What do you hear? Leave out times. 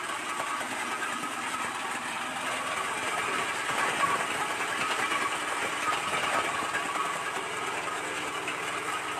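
Areca nut cracking machine running steadily: a motor's hum under a dense rattle of nuts passing through the cracker.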